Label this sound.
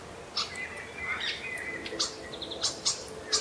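bird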